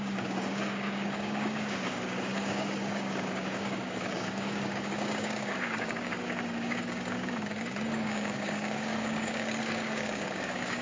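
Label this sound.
vehicle engine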